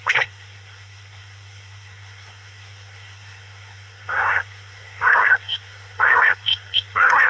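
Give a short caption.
Quail calling: loud, short, sharp notes repeated in twos and threes.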